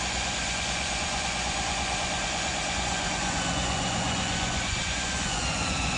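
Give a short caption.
Electric drill with a hole saw running steadily as it cuts up into wood framing.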